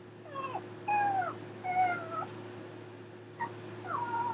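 Chihuahua whining: about five short, high cries that bend up and down in pitch, the last one running on past the end. The whines come as the other dog chews the chew stick, a sign of the Chihuahua wanting it.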